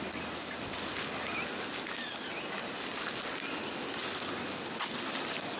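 A steady, high-pitched chorus of insects shrilling in the trees. A few soft clicks are scattered through it, with one sharper click about five seconds in.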